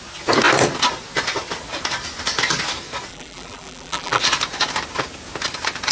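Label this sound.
wire handling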